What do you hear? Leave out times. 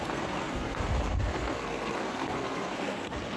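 Steady rain pattering on a canopy tent overhead, an even hiss with scattered drop ticks.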